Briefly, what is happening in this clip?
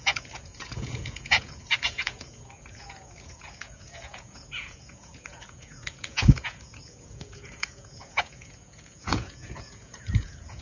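Babblers and common mynas feeding on scattered namkeen on a hard ledge: irregular pecking taps, hops and wing flutters.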